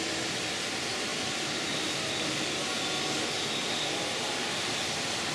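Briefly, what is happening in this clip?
Steady rumble of G-scale model trains running on the layout's track, blended with a constant background hum.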